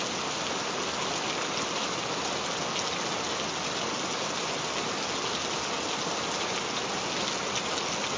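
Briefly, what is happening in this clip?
Steady rain falling: an even hiss with many small drop ticks, unchanging throughout.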